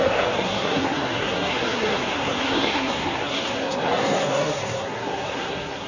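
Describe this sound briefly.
Regional train of a DB class 143 electric locomotive and double-deck coaches passing close by, wheels rolling and clattering over the rails.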